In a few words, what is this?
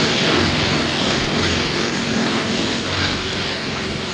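machinery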